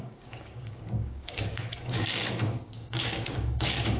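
Hand socket ratchet with a 9/16-inch socket clicking in several short bursts, mostly in the second half, as a nut is tightened onto the garage door opener's trolley.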